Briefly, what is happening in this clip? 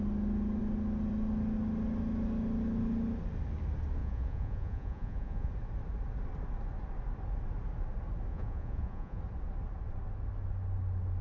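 A 2004 Chevrolet SSR's V8 running at speed, heard from inside the cabin over steady tyre and wind noise.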